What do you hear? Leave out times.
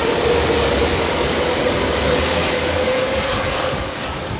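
Moscow Metro 81-717/714 train pulling out of the station: its traction motors give a rising whine, several tones climbing together as it gathers speed over a low rumble of wheels on rail.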